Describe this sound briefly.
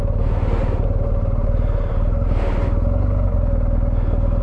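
BMW R 1250 GS Rallye's boxer-twin engine running steadily as the motorcycle rides slowly along a boggy dirt track on road tyres, with a few short clicks and knocks scattered through.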